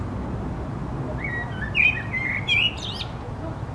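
Eurasian blackbird singing one phrase, starting about one and a half seconds in: a few warbled notes that end in a higher twitter.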